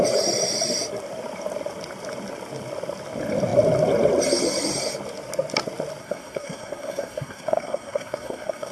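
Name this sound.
scuba regulator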